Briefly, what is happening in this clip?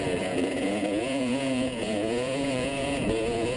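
250 cc Honda motocross bike engine being ridden hard, revving up and falling back again and again as the rider works the throttle and gears.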